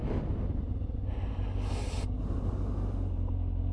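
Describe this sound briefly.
Motorcycle engine running under heavy wind rumble on the microphone.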